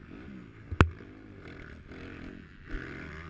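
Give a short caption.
Motocross bike engine ridden hard, its revs climbing and dropping over and over as the throttle opens and closes.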